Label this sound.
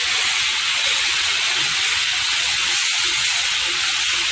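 hiss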